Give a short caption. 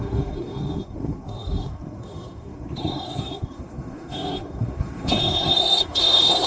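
Road traffic: a vehicle goes past.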